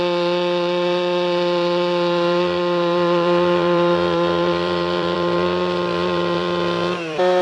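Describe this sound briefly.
Two-stroke gas chainsaw under load, ripping a log lengthwise along the grain. The engine note holds mostly steady and dips briefly a few times.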